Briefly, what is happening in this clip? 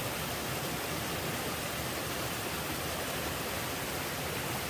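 Small two-tier waterfall on a mountain stream, water falling and splashing over rocks into a pool with a steady, unchanging rush.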